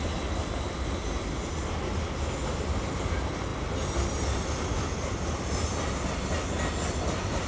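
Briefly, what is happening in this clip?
Freight cars of a CSX mixed freight rolling steadily past: a continuous rumble of steel wheels on rail.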